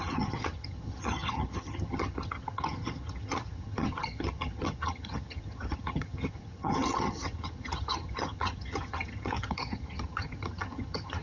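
A person chewing crunchy seasoned pita chips close to the microphone: a run of faint, irregular crunches, with one louder crunch about six and a half seconds in.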